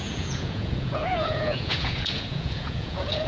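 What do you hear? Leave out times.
Short animal calls, repeated a few notes at a time, over a steady low wind rumble on the microphone.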